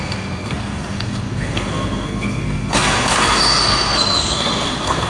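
Badminton doubles rally: racket strikes on the shuttlecock and shoes squeaking on the court floor, ringing in a large hall. About three seconds in comes a sudden loud burst with a sharp hit, the loudest moment, followed by a run of squeaks.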